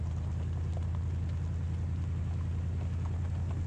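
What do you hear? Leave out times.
Toyota Tundra TRD Pro pickup driving on a gravel forest road, heard from a camera mounted outside the truck. A steady low rumble of the truck and its tyres with wind buffeting the microphone and light ticks of gravel under the tyres.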